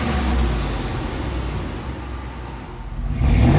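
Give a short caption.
2008 Dodge Ram's 5.7 Hemi V8 exhaust running at idle.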